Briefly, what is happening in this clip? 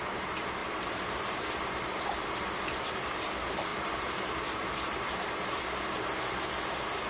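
A pot of beef and vegetables simmering under a glass lid.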